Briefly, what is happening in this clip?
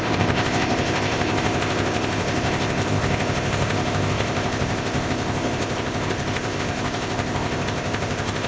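Multi-needle embroidery machine stitching at speed: a fast, even needle clatter with a steady whine.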